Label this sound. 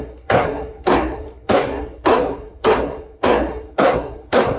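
bangs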